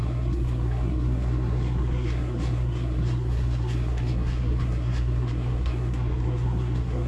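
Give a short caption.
A steady low machine hum.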